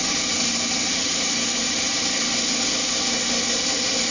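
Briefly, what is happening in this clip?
Steady hiss of a Noga air mister's jet blowing on the cut while a Hercus PC200 CNC lathe turns 6061 aluminium, with a steady machine hum beneath.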